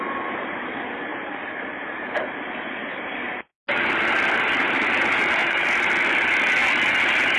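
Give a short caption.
Heavy diesel earthmoving machinery running steadily.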